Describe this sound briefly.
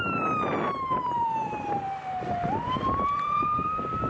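Fire truck siren wailing.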